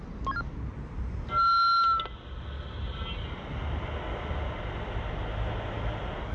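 Ailunce handheld two-way radio: a couple of short keypad beeps, then a loud steady beep lasting under a second about one and a half seconds in. A steady hiss of radio noise follows from its speaker and cuts off near the end.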